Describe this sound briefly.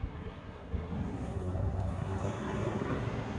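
Road traffic passing along a busy city street, a steady rumble of cars.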